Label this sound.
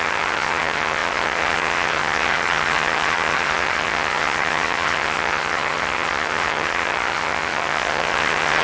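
applause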